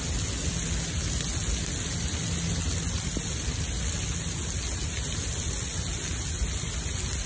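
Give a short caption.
Freezing rain falling around a burning wood bonfire: a steady hiss, with a few faint crackles from the fire.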